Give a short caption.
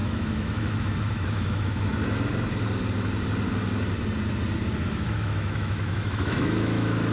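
Quad (ATV) engine running hard under way, its pitch shifting up and down with the throttle.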